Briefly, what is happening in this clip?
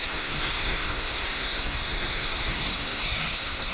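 Steady high-pitched insect chorus, an unbroken buzzing hiss.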